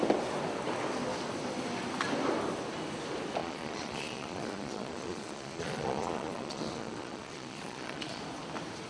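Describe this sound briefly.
Crowd noise from a congregation in a church: a dense hubbub of many people that slowly dies down.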